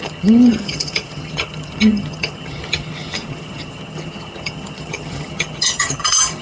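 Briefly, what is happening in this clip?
Metal fork clinking and scraping on a large empty ceramic platter, picking up the last crumbs.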